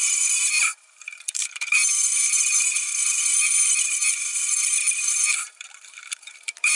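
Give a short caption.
Wood lathe spinning a wooden handle blank while a turning chisel cuts it: a steady high whine with the scrape of the cut.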